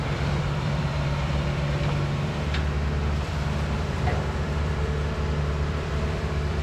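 A Kubota DC-series rice combine harvester's diesel engine running steadily as the machine crawls forward on its tracks.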